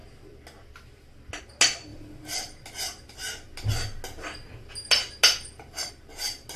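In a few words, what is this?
spoon and pan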